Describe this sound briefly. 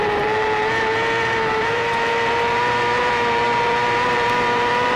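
Formula 500 dirt-track car's engine running hard at high, steady revs, heard from on board.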